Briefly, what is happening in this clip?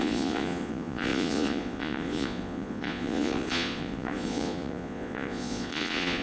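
Chalk drawing on a blackboard: a series of irregular taps and short scraping strokes.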